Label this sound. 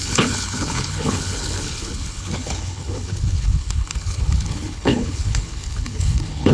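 grilling steak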